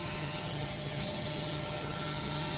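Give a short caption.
CNC machining center cutting an aluminium engine block under flood coolant.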